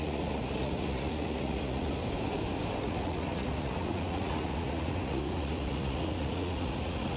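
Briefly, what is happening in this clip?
Freight train of boxcars rolling past close by, a steady rumble with wheels clattering over the rail joints.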